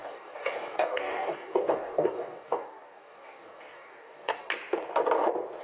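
Pool balls clicking during play: a cue tip striking the cue ball, balls colliding, and balls knocking into the pocket. This comes in two quick runs of clicks and knocks about four seconds apart, over a faint steady room noise.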